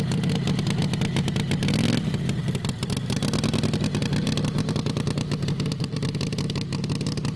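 Heavily modified Harbor Freight 670cc V-twin engine of a drag rail running loud. Its revs rise briefly about one and a half seconds in, then it runs steadily as the rail drives off across the grass.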